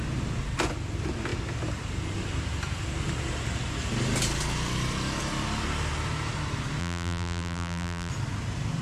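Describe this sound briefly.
Honda XR200's single-cylinder four-stroke engine running steadily.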